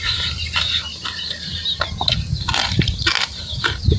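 Close-up chewing and lip-smacking by a person eating rice and meat by hand: an irregular run of short wet clicks.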